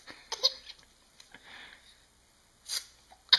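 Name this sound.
baby laughter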